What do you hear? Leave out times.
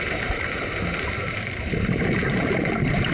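Scuba diver breathing through a regulator underwater.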